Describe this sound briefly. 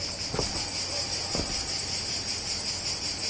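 Insects chirring steadily, a high, finely pulsed buzz that carries on without a break.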